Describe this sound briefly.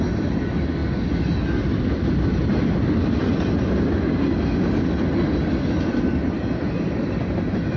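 Freight train's autorack cars rolling past: a steady rumble of steel wheels on the rails with clickety-clack from the rail joints.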